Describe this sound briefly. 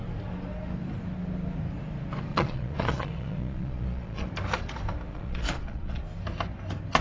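Small parts and tools being handled while working on a scanner: irregular clicks and light knocks over a steady low hum.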